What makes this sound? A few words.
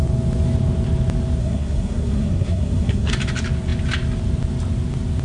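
drone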